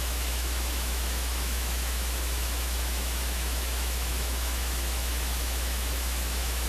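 Steady hiss with a low, constant hum underneath: background noise of the recording microphone, with no other sound.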